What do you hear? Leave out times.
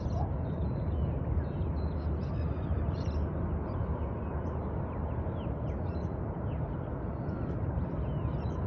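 Many birds chirping and calling at dusk.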